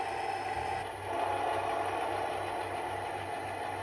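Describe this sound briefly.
Recorded sound of an SNCF BB 66000 diesel locomotive engine played through a small SugarCube speaker in an HO model locomotive, with a steady low hum and engine clatter.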